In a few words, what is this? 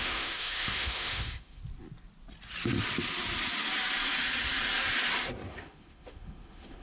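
water spray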